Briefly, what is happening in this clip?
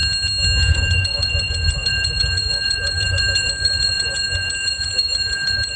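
Balinese priests' brass handbells (genta) rung continuously with a fast, even shimmer of high ringing tones, over a steady low rumble.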